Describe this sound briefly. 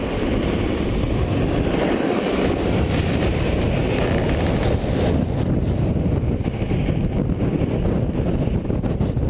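Steady rush of wind buffeting the microphone, mixed with the snowboard sliding over packed snow during a fast downhill run.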